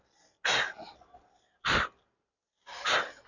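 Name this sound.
breathing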